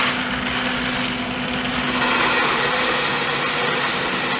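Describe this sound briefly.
Wood pellets poured from a bucket into the hopper of a Pit Boss vertical pellet smoker.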